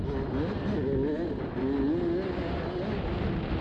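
Youth motocross dirt bike engine heard from on board, its pitch climbing and dropping as the throttle is worked, with a brief dip just before two seconds in, over a constant rush of noise.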